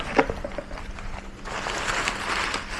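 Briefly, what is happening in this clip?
Rustling and handling of a flying-ghost Halloween prop's thin white covering and its cardboard box as it is taken out.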